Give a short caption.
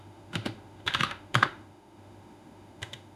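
Typing on a computer keyboard.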